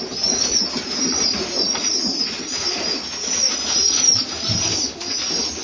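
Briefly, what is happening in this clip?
Serbian Highflyer pigeons cooing.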